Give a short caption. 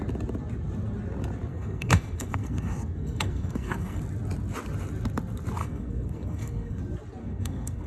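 Phone box and its packaging being handled and opened: scattered sharp clicks and taps.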